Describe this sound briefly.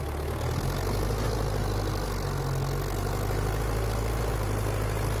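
Belarus tractor's diesel engine running steadily and hard under heavy load while pulling a loaded sugarcane trolley.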